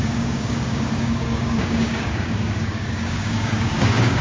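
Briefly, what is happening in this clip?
Union Pacific diesel locomotives rumble as they approach and pass.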